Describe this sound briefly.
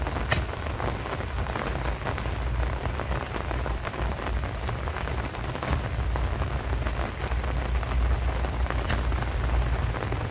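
A steady, soft pattering hiss.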